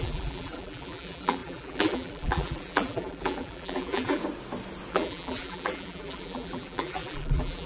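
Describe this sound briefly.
A steel spoon stirring and scraping through raw mango slices and jaggery in a stainless steel kadai, with irregular clinks of metal on metal. This is the jaggery being sautéed into the softened mango for mango pachadi.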